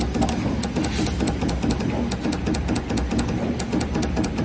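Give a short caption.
Automatic PVC label dripping machine running as its multi-nozzle dispensing heads work over the mould. A steady low hum with fast, evenly spaced ticking throughout, like a sewing machine.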